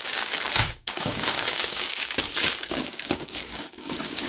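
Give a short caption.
Plastic packaging of a diamond painting kit crinkling and rustling as it is handled and unpacked, in uneven spurts.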